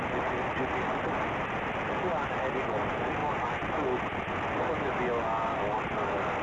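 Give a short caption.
Aircraft VHF radio audio from the cockpit: a steady hiss of static on the frequency with faint, unintelligible voices of controllers and other aircraft running through it, sounding thin and narrow like a headset feed.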